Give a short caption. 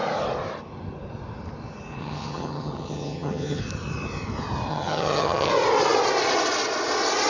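Large-scale radio-controlled Su-30 jet model flying past several times. A steady high engine whine drops in pitch as it goes by, and a rushing sound swells and fades on each pass.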